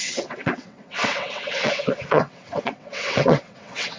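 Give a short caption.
A cardboard collectible box being opened and handled: irregular rustling and scraping of the packaging with a few sharp knocks.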